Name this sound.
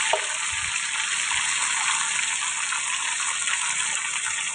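frying pan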